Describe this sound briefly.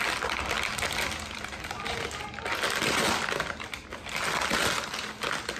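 A brown paper bag being unfolded and worked open by hand, crinkling and rustling throughout.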